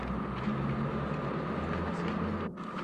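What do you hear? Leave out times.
Noisy old film soundtrack: a steady high hum over a low rumble, flecked with many small clicks and rustles.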